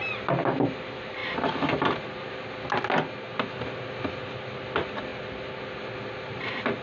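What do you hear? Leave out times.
Scattered small clicks and knocks of multimeter test probes, alligator clips and wires being handled and set down on a wooden workbench, a few in quick clusters, over a faint steady hum.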